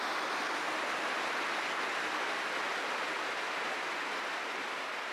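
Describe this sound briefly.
Mountain river rushing over a stony bed.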